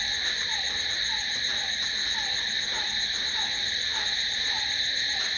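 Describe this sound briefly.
Night chorus of crickets: a steady, unbroken high trilling at several pitches. Under it, a lower short falling call repeats at a steady pace.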